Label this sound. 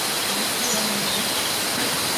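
birds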